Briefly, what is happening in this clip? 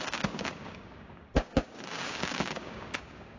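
Aerial fireworks bursting overhead: a long run of sharp bangs in quick succession, with crackling between them.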